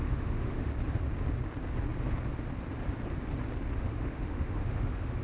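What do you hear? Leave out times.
Cessna 152's four-cylinder Lycoming engine and propeller heard from inside the cabin as a steady drone, with wind noise on the microphone.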